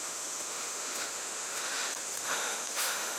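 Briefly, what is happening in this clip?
A steady, high-pitched chorus of insects.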